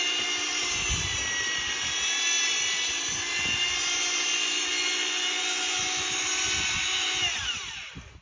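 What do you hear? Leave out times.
Handheld electric drill with a paddle mixer running steadily at speed, stirring a cement mix in a plastic bucket.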